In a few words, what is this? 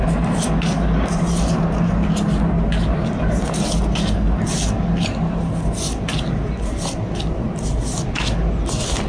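plastic rustling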